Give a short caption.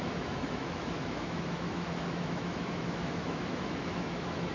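Long Island Rail Road M3 electric train rumbling away through the tunnel, a steady low hum over an even noise that slowly fades.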